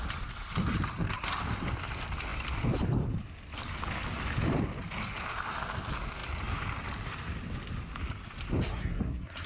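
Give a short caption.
Mountain bike ridden fast down a dry dirt track, heard from a helmet-mounted action camera: wind rushing over the microphone and tyres rumbling on loose dirt, with frequent irregular knocks and rattles of the bike over bumps.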